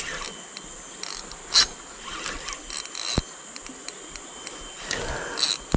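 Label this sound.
fishing reel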